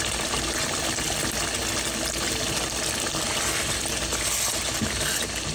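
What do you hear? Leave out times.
A pot of tomato-onion sauce with chicken gizzards bubbling steadily at a simmer, with a few brief scrapes of a silicone spatula stirring in the pot.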